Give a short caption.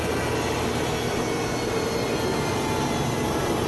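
1960 Bauerle DM71 thickness planer with a Hermance helix cutterhead running at high feed speed, planing a board of hard maple: a steady, loud rush of machine noise with a low hum underneath.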